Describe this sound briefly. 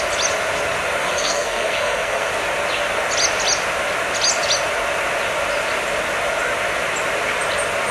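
Outdoor nature ambience.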